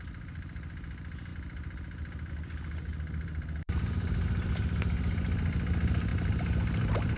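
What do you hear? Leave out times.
Small engine of the pond's water pump running steadily, with a fine, even pulsing in its hum.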